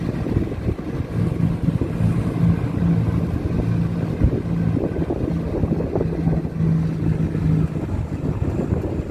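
Motor scooter's engine running at low riding speed, a steady low hum that drops away briefly now and then, over road and wind noise.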